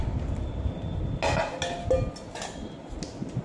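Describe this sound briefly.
Stainless steel bowls clanking.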